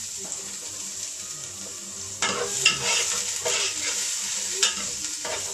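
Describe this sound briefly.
Chopped onions and ginger sizzling in hot oil in a pot.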